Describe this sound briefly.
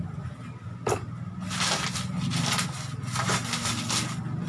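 Plastic and cardboard packaging being handled and crinkled while a microphone and sound card kit is unpacked: irregular crackling rustles.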